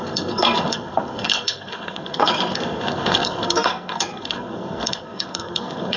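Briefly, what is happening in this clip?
Ice cubes and a metal spoon clinking against glass as ice is lifted from a glass bowl and dropped into drinking glasses.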